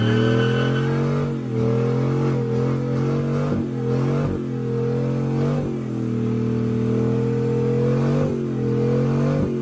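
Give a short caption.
Chevrolet Silverado pickup doing a burnout: the engine is held at high revs that waver up and down.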